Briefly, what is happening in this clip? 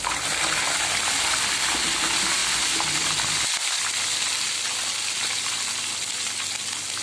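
Boiled chicken pieces deep-frying in hot oil in a wok.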